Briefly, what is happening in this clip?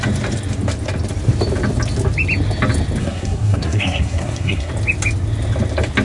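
Ducklings peeping now and then in short high calls while they peck at dandelion greens, with many small taps and clicks of bills, over a steady low hum.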